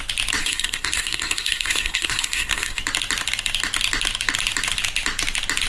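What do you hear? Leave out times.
Fast, continuous typing on an F1-8K custom mechanical keyboard with JWK Cotton Candy switches, GMK keycaps and a polycarbonate sandwich plate with O-rings: a dense stream of keystroke clacks.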